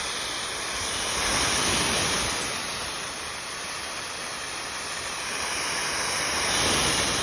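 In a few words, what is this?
sprinkler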